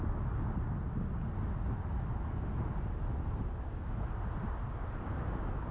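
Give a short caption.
Car driving on wet city streets: steady tyre and road noise with a strong low rumble.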